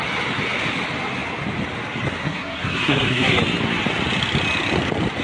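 Road traffic from a busy multi-lane road below (trucks, buses, cars, motorcycles), heavily mixed with wind buffeting the microphone; the wind gets louder about halfway through.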